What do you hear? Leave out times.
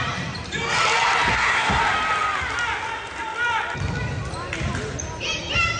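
Basketball game play on a hardwood gym floor: a ball dribbling, many short sneaker squeaks, and players' and spectators' voices, all echoing in the large hall.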